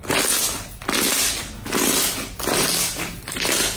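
Hands pressing and kneading a sheet of clear purple slime: a run of wet squishing presses, about one a second, as the slime is pushed together.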